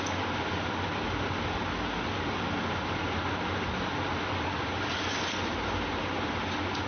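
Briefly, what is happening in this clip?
Steady whirr and low hum of an electric fan.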